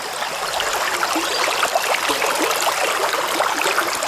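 Stream water flowing into a rocky pool: a steady rush with small gurgles and ticks.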